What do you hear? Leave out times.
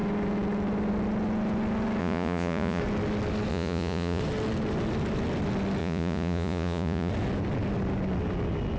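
Onboard sound of a Formula Ford's Ford Kent 1600 crossflow four-cylinder engine running hard at racing speed, very loud.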